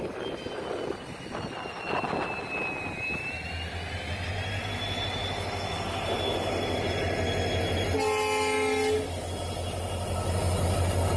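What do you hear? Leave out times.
WDG4D diesel-electric locomotive's 16-cylinder two-stroke engine running and building up.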